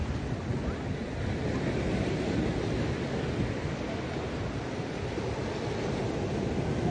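Sea surf washing in against the shore, a steady rushing noise that swells a little about one and a half seconds in.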